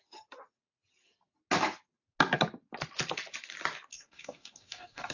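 Tape-sealed paper packaging being torn open and crumpled by hand: a few short clicks, a loud tear about one and a half seconds in, then dense crackling of paper and tape.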